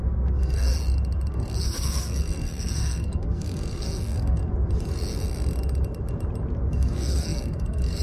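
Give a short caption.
Daiwa Certate spinning reel being cranked steadily, its gears and line roller whirring as a hooked fish is played in, over a low continuous rumble.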